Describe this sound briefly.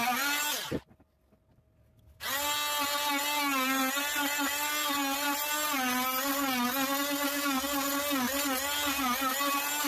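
Wesco oscillating multi-tool running and carving wood, its motor whine wavering in pitch as the blade bites into the wood and eases off.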